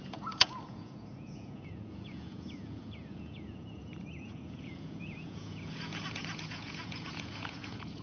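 Casting a jig on a baitcasting rod: one sharp click from the reel about half a second in, then a small bird chirping in short repeated notes over a steady low hum.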